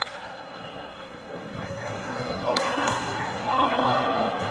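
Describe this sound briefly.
Basketball game play in a large echoing gym.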